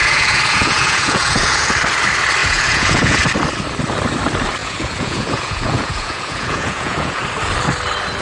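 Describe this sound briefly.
Motorcycle running along a road, with wind and road noise rushing over the microphone.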